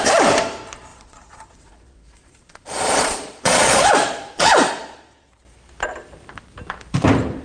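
A power tool spinning a socket on an extension, running out the starter mounting bolts in several short bursts, each winding down in pitch as it stops. Light metallic clicks follow, and a knock comes just after seven seconds.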